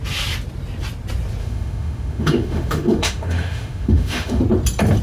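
Metal clamps being set and tightened on a glued-up stack of curved wood strips in a bending jig: scattered light clicks and knocks, the loudest near the end.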